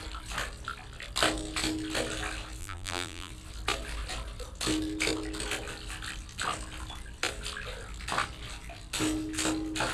wasserorchester, platsch klavier
H2Orchester des Mobilen Musik Museums - Instrument Platsch Klavier - temporärer Standort - VW Autostadt
weitere Informationen unter